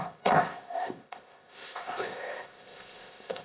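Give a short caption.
Compressed rear coil spring and internal spring compressor being worked out of the lower spring seat by hand.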